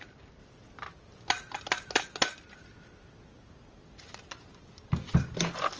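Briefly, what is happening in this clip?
Small metal clicks and clinks as a new aftermarket CV carburetor's choke nut is worked loose and the carburetor handled, in two clusters.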